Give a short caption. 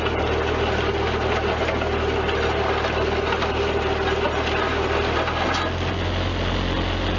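1944 Ford 2N tractor's four-cylinder flathead engine running steadily as the tractor is driven, heard close from the seat.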